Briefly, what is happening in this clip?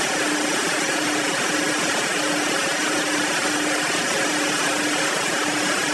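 Ship's engine-room machinery running: a loud, steady roar with a constant hum underneath.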